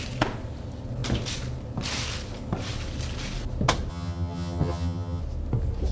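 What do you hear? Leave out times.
Irregular knocks, clicks and rustles of someone walking over wooden floorboards and through doorways.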